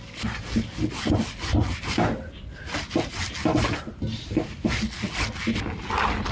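Hands rubbing and kneading sugared rose petals in a bowl, crushing them into rose jam: an uneven run of short rubbing strokes.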